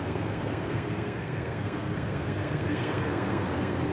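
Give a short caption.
Steady road traffic noise, a continuous rumble of passing vehicles.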